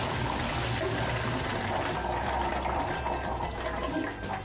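Hot cooking water pouring steadily from a tilted pressure cooker into a plastic colander, splashing as boiled peanuts in the shell are drained.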